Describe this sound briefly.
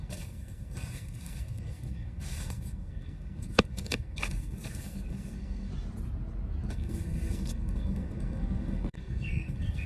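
Hands working and crumbling dry soil in a plastic pot.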